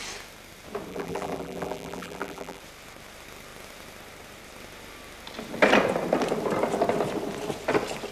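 A wheeled set of stage steps being rolled across a wooden stage floor, with footsteps. Faint at first, it gets louder from about five and a half seconds in as the steps are pulled along, with knocks over a steady rumble.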